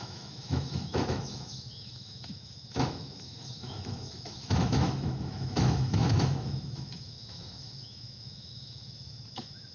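Oil palm fruit bunches thudding into a truck bed as they are pitched up on a spiked pole: a few scattered dull impacts, then a cluster of heavier ones about four and a half to six and a half seconds in. A steady high insect drone runs underneath.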